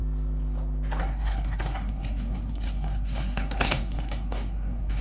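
Trading cards and a foil retail pack wrapper being handled, crinkling and clicking in short scattered bursts as a new pack is opened, busiest near the end. A faint steady hum runs underneath.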